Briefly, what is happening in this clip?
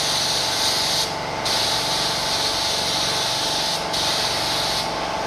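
Compressed-air paint spray gun spraying in long steady hisses.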